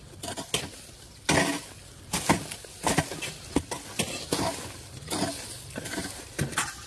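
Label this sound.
knocking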